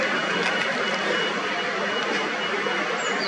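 Steady outdoor background noise: an even hiss with a few faint clicks, and a brief high chirp near the end.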